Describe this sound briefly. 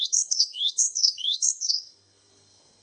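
Cinereous tit (gelatik batu) singing.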